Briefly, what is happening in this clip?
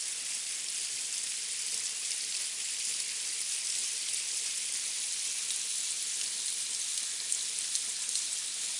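Rainwater running and splashing down a copper rainchain, a steady hiss of falling water and rain.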